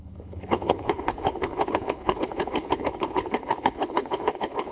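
Toy push lawn mower clicking rapidly and evenly as it is pushed across grass, about seven clicks a second, starting just under a second in. A low steady hum sits under the first second.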